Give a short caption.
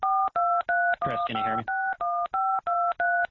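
Telephone keypad touch-tone (DTMF) beeps.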